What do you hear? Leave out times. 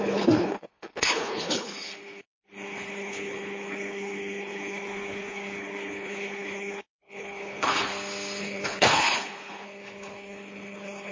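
Steady hum of a press brake's hydraulic pump motor.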